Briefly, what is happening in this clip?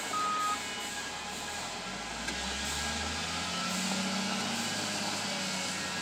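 Volvo L60F wheel loader's diesel engine running.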